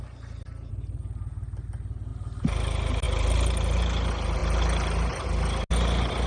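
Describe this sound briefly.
A vehicle engine running steadily with a deep rumble.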